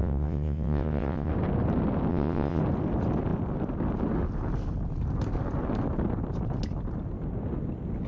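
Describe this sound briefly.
Wind buffeting the camera microphone in a loud, continuous rumble over an open boat on choppy water.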